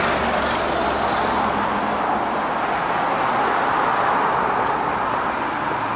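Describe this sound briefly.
City road traffic: a steady hum of cars.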